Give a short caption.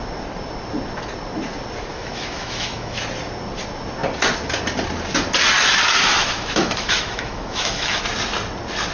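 A kitten playing fetch on a tile floor: scattered light clicks and scuffs.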